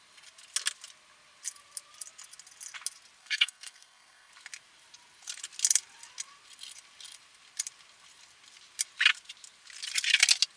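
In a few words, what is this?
cordless drill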